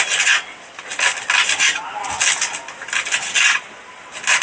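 Kitchen knife finely chopping fresh coriander leaves directly on a stone worktop: quick runs of crisp chopping strokes with short pauses between them.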